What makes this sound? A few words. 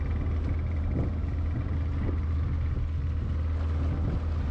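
boat motor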